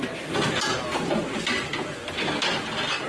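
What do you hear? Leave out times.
Plastic chairs with metal legs being picked up and set down by many people, knocking and clattering at irregular moments, over the murmur of a standing crowd talking.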